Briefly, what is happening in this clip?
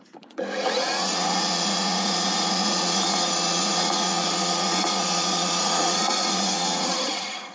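Small metal lathe running while a twist drill held in the tailstock chuck is fed into a spinning steel bar: a steady hum with a high hiss.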